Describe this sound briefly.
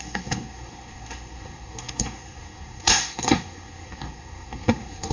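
110 punch-down impact tool snapping wires of a Cat6 cable into a keystone jack's metal teeth, one sharp click per stroke, each stroke seating a wire and cutting off its excess.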